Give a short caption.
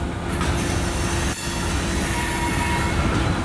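Loaded coal hopper cars rolling past, steel wheels running on the rail with a constant rumble and clatter, and high-pitched wheel squeal that comes and goes.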